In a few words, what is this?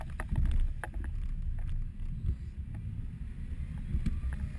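wind noise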